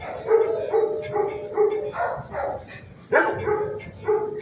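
Dog barking repeatedly, about three barks a second, with one louder bark about three and a half seconds in.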